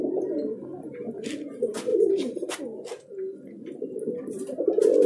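A flock of domestic pigeons cooing, many low warbling coos overlapping, one louder coo about four and a half seconds in. Scattered sharp clicks sound among the coos.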